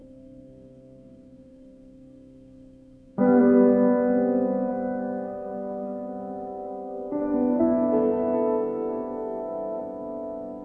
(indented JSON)
{
  "title": "Osek, Česká republika - walking in the cloister",
  "date": "2015-09-25 15:21:00",
  "latitude": "50.62",
  "longitude": "13.69",
  "altitude": "312",
  "timezone": "Europe/Prague"
}